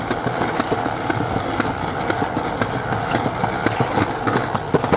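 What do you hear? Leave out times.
Skateboard wheels rolling on concrete and the trucks grinding along a painted concrete curb, with sharp clacks from pops and landings.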